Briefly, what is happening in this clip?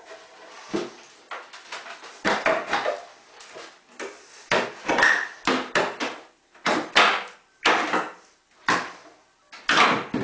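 Wooden kitchen wall-cabinet doors swung open and shut by hand, clacking and knocking against the cabinet frames in irregular runs.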